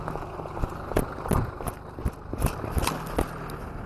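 Footsteps in snow, a few short sharp crunches roughly in pairs, over the steady low hum of a car engine idling nearby.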